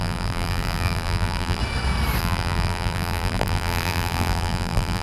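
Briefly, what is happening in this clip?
Steady low rumble of a Boeing 787-8 Dreamliner's Rolls-Royce Trent 1000 jet engines as it flies overhead.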